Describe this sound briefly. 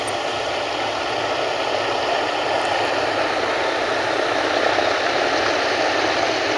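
Steam locomotive standing at rest, giving off a steady hiss with faint humming tones.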